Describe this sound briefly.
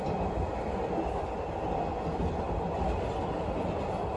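Inside a Hawker Siddeley-built MBTA Orange Line 01200-series subway car running at speed: a steady, loud low rumble from the wheels and running gear.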